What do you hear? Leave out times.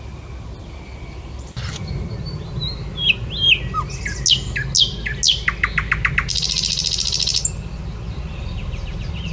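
A songbird singing: repeated phrases of quick, sharp high chirps, each phrase ending in a fast high trill, coming back several times.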